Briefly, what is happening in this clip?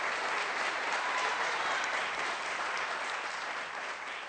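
Congregation applauding.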